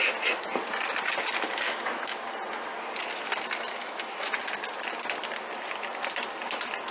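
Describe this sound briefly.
Plastic wrapper on a chub of ground venison crinkling and crackling as it is peeled back by hand.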